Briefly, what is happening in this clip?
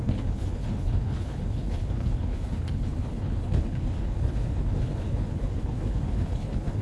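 Steady low rumble of a car's engine and tyres on a paved road, heard from inside the cabin while driving.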